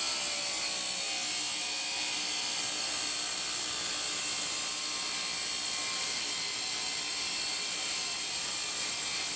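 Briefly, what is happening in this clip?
DeWalt wet tile saw running steadily, its blade cutting a long angled line through a 12x24 porcelain tile.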